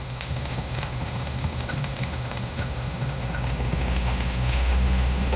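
Chopped onion and garlic sizzling in hot oil in a nonstick frying pan, stirred with a plastic slotted spatula that scrapes and taps the pan in short clicks. The sizzle gets a little louder about three and a half seconds in.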